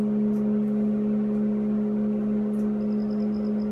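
A steady hum holds one constant pitch throughout, with a few faint crisp ticks of a bearded dragon crunching dehydrated vegetables. Near the end there is a short run of faint, high, evenly spaced chirps.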